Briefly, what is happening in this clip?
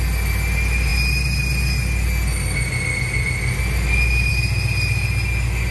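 Procharged 4.6-litre four-valve V8 of a Ford Mustang Mach 1 idling. A steady high whine from the ProCharger D1SC supercharger wavers slightly in pitch over the low engine rumble.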